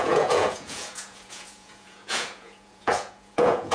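Metal hand plane cutting along a wide wooden board in rapid back-and-forth rasping strokes. The strokes stop about a second in, two short single passes follow, and the steady planing resumes near the end.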